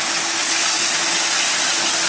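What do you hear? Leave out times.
Claas Lexion 650 combine harvester running steadily while cutting and threshing maize with its corn header: a continuous mechanical clatter and rush.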